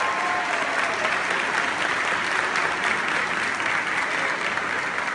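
Audience applauding the dancers' bow with dense, steady clapping that eases off slightly toward the end.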